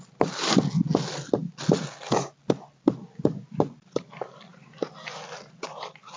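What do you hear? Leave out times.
Wooden pestle pounding salt in a small wooden mortar.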